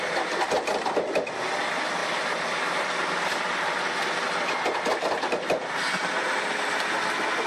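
Heavy wheeled machine's engine running as it rolls on a shredded tyre, with irregular knocks and slaps from the torn tread hitting the ground.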